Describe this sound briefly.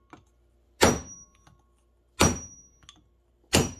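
Hammer striking a steel punch to drive a bearing out of a snowmobile skid idler wheel hub. There are about eleven sharp metallic blows, each leaving a short high ring.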